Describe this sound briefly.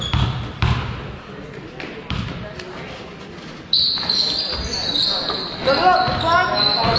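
A basketball bounces with low thuds on a gymnasium's hardwood floor.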